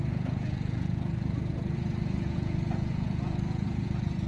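Komatsu PC45 mini excavator's diesel engine running steadily under work, with a steady mid-pitched hum held above the engine note.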